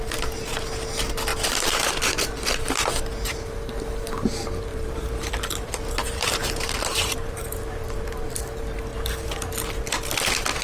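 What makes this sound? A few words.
paper bag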